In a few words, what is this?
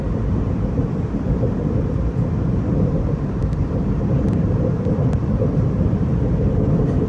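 train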